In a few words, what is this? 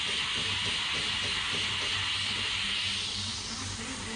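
teat cleaning cup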